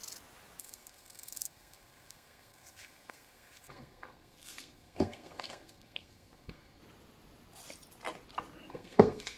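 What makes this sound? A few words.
toothpick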